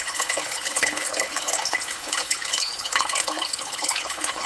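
Filtered water dripping and trickling faintly from a Sawyer Micro Squeeze water filter into a stainless steel container: scattered small drips as the filter is squeezed.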